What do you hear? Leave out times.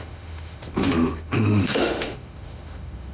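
A person rising from a sofa on forearm crutches.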